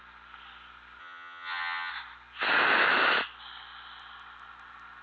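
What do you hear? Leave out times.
A helmeted commercial diver breathing through the helmet's demand regulator, heard over the dive communications.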